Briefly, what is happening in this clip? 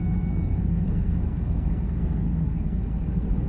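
Inside a car driving slowly: steady low rumble of the engine and the tyres on the road.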